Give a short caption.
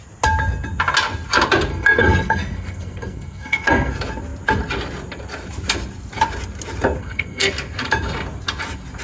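Metal clinks and knocks, some ringing briefly, as a rear brake caliper bracket holding its pads is fitted over the brake rotor.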